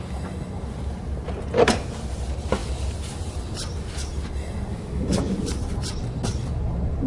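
Low steady room hum with a handful of small sharp knocks and clicks, the loudest about one and a half seconds in. A short rising moan begins near the end.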